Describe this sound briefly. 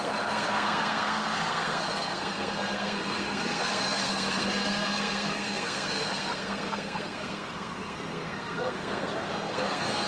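Small electric motor of a remote-control toy boat whining steadily on the water.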